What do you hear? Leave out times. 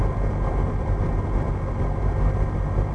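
Cessna 172's piston engine running steadily at low power while the plane taxis, an even propeller-and-engine drone heard from inside the cockpit.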